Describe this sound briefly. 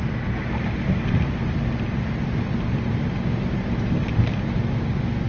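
Inside the cab of a tractor-trailer truck cruising on a motorway: a steady low engine drone and road noise, with a few faint clicks.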